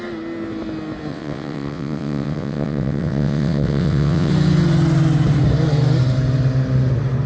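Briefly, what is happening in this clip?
Sport motorcycle engines passing through road bends, their pitch rising and falling as the riders roll on and off the throttle and change gear.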